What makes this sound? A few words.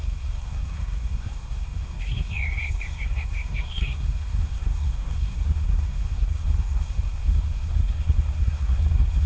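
bird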